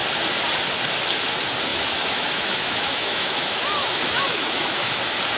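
Steady rush of a shallow river running fast over rocks through whitewater riffles.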